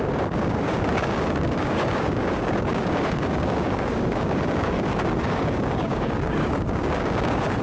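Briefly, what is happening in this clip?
Strong, steady wind rushing over the microphone, a continuous loud rumbling hiss.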